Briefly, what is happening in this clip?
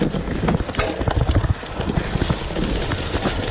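Mountain bike riding over dirt and leaf-littered singletrack: tyre noise and frequent clicks and knocks from the bike rattling over rough ground, with wind buffeting the microphone as a steady low rumble.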